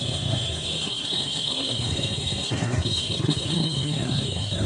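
Many motorcycle engines running together on the road, with a steady high-pitched whine over them that breaks off briefly twice.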